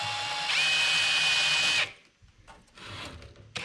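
Cordless drill with a number 30 bit drilling out a 1/8-inch solid aircraft rivet from the shop-head side. The motor whines, jumps to a higher pitch under more trigger a little under a second in, stops at about two seconds, then spins up again near the end. No click of the rivet shank cracking is heard.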